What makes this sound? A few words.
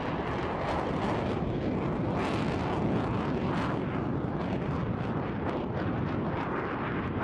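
roar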